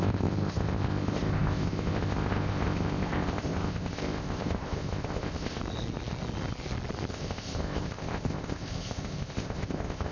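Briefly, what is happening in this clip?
Model hexacopter's six electric motors and propellers whirring, heard close up from the camera on the aircraft.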